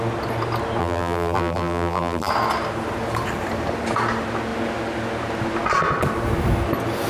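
A few light metallic clinks and knocks as a bench's seat bracket and its nuts and bolts are handled against the steel frame plates, the loudest cluster about six seconds in. A steady low hum runs underneath.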